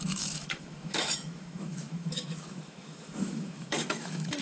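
Light metallic clinks and clatter as a steel camping cup and camping-stove parts are handled and set down on a metal tailgate table, a few sharp taps about a second apart over a steady low hum.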